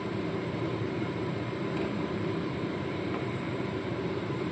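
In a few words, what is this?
hum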